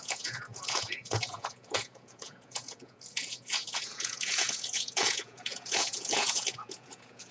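Baseball trading cards being handled and flipped through: a run of quick, crisp rustles and snaps of card stock, with a few louder ones in the middle and near the end.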